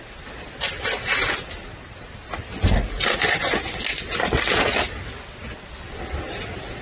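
A small plastic bag of glitter crinkling as it is handled, in bursts about half a second in and again from about two and a half seconds in, with a few light clicks and taps of small plastic tools.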